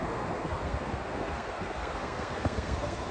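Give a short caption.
Atlantic ocean surf breaking and washing up a flat sandy beach, a steady rushing wash of waves, with wind buffeting the microphone as a low rumble.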